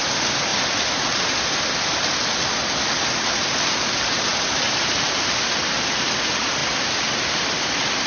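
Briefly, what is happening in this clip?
Waterfall: a steady, unbroken rush of water pouring down through a rock cleft.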